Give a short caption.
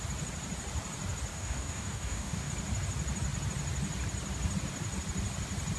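An insect's steady, high-pitched trill running unbroken, over a low rumble.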